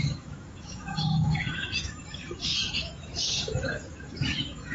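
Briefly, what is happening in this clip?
Several birds chirping and tweeting in short, quick calls.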